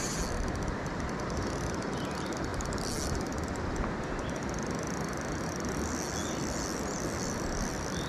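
Spinning reel's drag buzzing in spells as a hooked trout pulls line, over a steady rush of background noise.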